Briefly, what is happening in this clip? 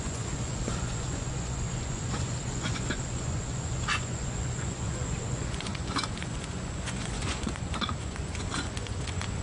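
Campfire crackling under a pot of simmering noodles.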